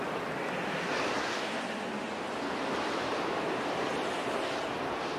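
A steady rushing wash of noise with no distinct events, fading out near the end.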